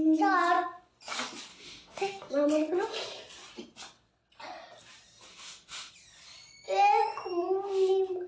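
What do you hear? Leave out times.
Indistinct voices, among them a child's high voice, talking and calling out in short bouts in a small room.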